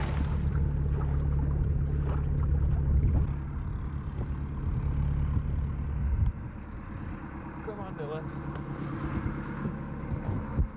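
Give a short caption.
Narrowboat engine running steadily.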